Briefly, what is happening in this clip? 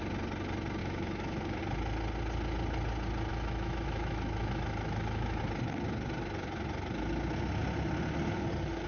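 Off-road 4x4's engine running at low speed as the vehicle crawls through dense bush, heard from inside the cab.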